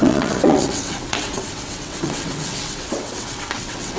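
Chalk writing on a blackboard: faint, irregular taps and scratches of the strokes, with one sharper tap a little over a second in.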